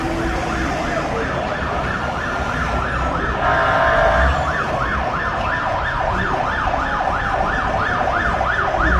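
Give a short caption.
Sirens of several ambulances in a slow convoy sound over one another, a fast yelp overlapping slower falling wails, with vehicle engines running underneath. The sirens grow gradually louder.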